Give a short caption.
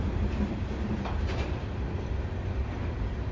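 Covered hopper cars of a freight grain train rolling past on the rails: a steady rumble of steel wheels on track.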